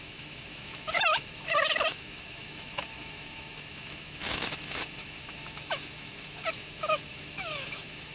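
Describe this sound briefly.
Two short warbling calls from poultry, typical of a turkey gobbling, with faint chirps after them, amid brief crinkling and tearing of a paper candle wrapper being peeled off.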